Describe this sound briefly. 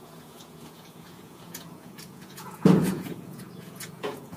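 Close mouth sounds of someone eating rice and dried-fish gravy by hand at speed: small wet clicks and lip smacks.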